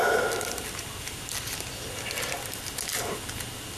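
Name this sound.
scissors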